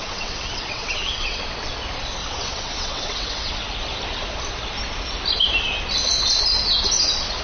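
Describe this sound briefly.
Forest ambience: several small birds chirping and calling in short, high phrases, scattered irregularly, over a steady background hiss.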